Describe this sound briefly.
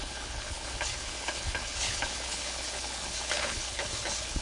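Food sizzling in a wok over a high gas flame, a steady hiss.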